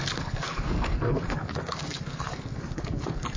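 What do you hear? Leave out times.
Small waves lapping and slapping against the hull and bamboo outriggers of a small boat, with wind on the microphone and scattered light knocks.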